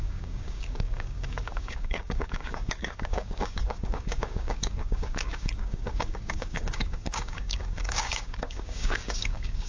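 Clear plastic dessert cup and plastic gloves being handled, giving many small clicks and crinkles, with a short rustling burst about eight seconds in. A steady low hum runs underneath.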